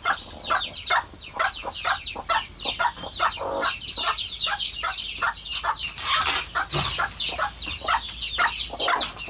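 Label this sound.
chickens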